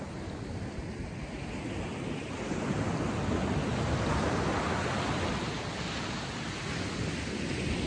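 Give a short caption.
Atlantic Ocean waves breaking and washing up the shore.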